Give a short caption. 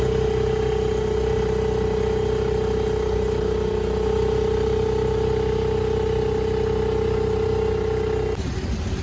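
Motorcycle rickshaw (chingchi) engine running on the move, heard from on board.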